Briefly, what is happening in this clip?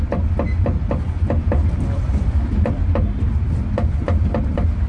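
Cleaver chopping cooked meat on a chopping board: quick runs of sharp, evenly spaced strokes with short pauses between them, over a steady low rumble of road traffic.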